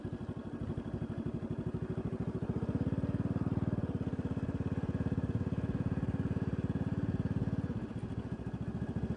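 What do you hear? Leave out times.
Small motorcycle engine running as the bike rides along a dirt track, its note dipping briefly several times and picking up again.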